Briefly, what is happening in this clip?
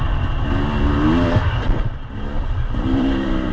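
A 2023 Beta 300 RR Race Edition two-stroke enduro motorcycle being ridden, its engine revving up and falling back in repeated surges as the throttle is worked, over a dense low rumble.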